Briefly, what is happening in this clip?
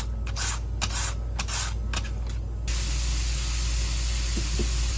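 Food sizzling and frying in a pan, over a steady low hum. The sound changes abruptly several times, as if from short clips cut together.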